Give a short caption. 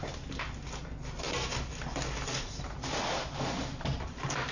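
Foil-wrapped hockey card packs handled and set down on a glass counter: an irregular run of light rustles, crinkles and taps, over a faint steady low hum.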